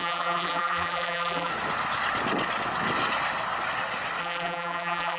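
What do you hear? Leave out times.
BR Class 35 'Hymek' diesel-hydraulic locomotive's Maybach V16 engine working hard as it approaches hauling a passenger train, a steady loud engine note.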